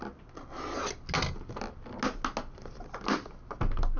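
Scraping and rubbing along the side of an aluminium card briefcase as a small tool is worked along its seam, with a few sharp clicks and knocks of the metal case being handled, the loudest about three seconds in.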